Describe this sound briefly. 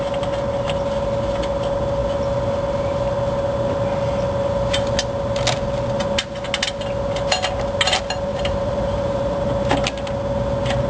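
Scattered metallic clinks and knocks as a clutch disc and pressure plate are handled and seated against a Chevy 350 small-block's flywheel, over a steady background hum.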